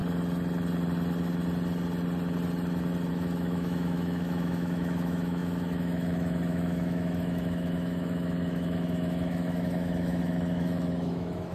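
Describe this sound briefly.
Yanmar 820 rice combine harvester running steadily while cutting, its engine and machinery making a constant hum.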